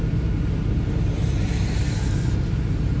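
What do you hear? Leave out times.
Tractor-trailer's diesel engine idling steadily, heard inside the cab.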